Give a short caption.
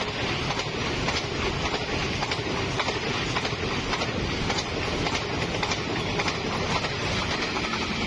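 Talgo passenger train passing close by at speed: a steady rush with quick clicks of the wheels over the rail joints.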